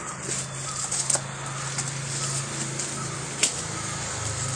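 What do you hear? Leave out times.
Cardboard shipping box being slit open with a knife and its flaps pulled back: scraping, crackling and tearing of cardboard and packing tape, with scattered clicks. A steady low hum runs underneath.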